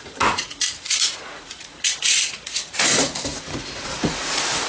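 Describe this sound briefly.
Large corrugated cardboard box being opened by hand.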